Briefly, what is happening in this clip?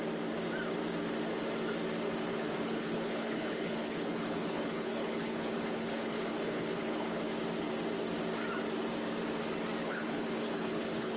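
Mini rice mill running.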